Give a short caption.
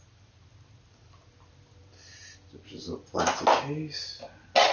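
A clear plastic display case being handled and pried apart.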